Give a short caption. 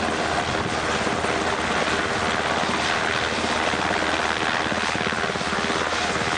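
Coast Guard HH-60J Jayhawk helicopter running on the ground as it taxis.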